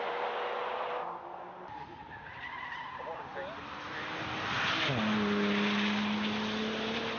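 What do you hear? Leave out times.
Bentley Batur's 6.0-litre twin-turbo W12 engine pulling hard, its steady note slowly rising.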